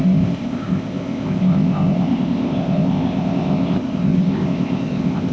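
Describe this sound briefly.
Inside a moving city bus: the engine and drivetrain drone, the pitch rising and falling several times as the bus speeds up and slows, with passengers' voices faintly behind it.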